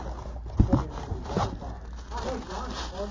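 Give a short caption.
Cardboard box and packaging being handled.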